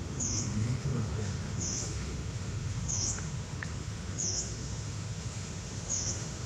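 A bird repeating a short, high chirp that dips and then rises, five times about a second apart, over faint low background noise.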